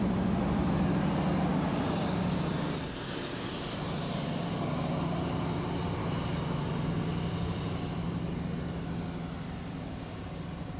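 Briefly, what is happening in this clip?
InterCity 125 HST with Paxman Valenta-engined class 43 power cars passing: the diesel engine drones under the rumble of the wheels and coaches.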